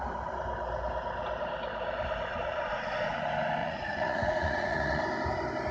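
Tamiya King Hauler 1/14-scale radio-controlled truck running, a steady whine that steps up in pitch about four seconds in, with a couple of low knocks near the end.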